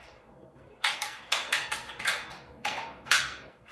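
A string of about ten sharp plastic clicks and clacks from a toy Nerf blaster being handled, starting about a second in, irregularly spaced, each with a short echo.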